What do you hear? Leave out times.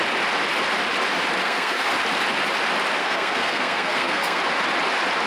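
Football stadium crowd: a loud, steady din of thousands of supporters.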